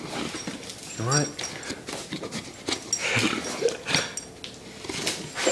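A dog's noises, short whimpers and panting, among scattered clicks and rustles, with a brief voiced sound about a second in.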